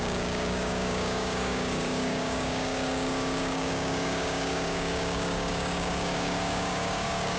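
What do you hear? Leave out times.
Stock car's V8 engine running hard, heard on board over heavy wind and road noise.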